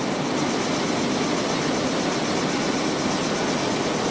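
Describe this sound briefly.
Strecker paper sheeter running: a steady, loud mechanical din from the machine's rollers and drives.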